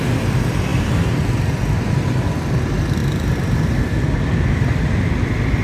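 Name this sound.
ambient rumble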